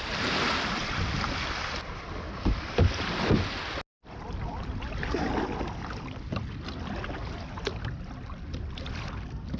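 Small waves washing onto a sandy shore with wind on the microphone, broken by three dull knocks around two and a half seconds in. After a short break, water sloshes against the hull of a moving kayak, with wind noise.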